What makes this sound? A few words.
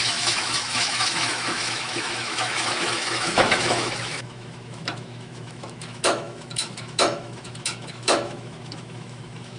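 frogs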